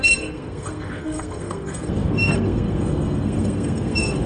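Handheld barcode scanner beeping as items are scanned: three short high beeps about two seconds apart. A low background rumble comes up about two seconds in.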